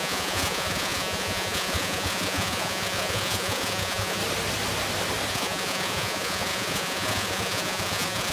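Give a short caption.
Small waterfall pouring over a broad rock ledge: a steady, unbroken rush of whitewater.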